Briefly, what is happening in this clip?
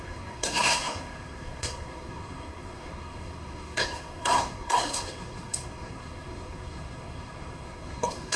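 A metal spoon-spatula clinking and scraping against a metal wok and a glass baking dish while scooping out a stir-fried tofu and chicken mixture. The sounds are irregular, scattered clinks and knocks, a few of them ringing briefly.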